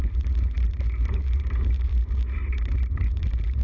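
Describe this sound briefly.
Wind buffeting a mountain bike rider's helmet or chest camera and the rumble of the bike rolling fast over a dirt trail, heard as a loud, steady low roar.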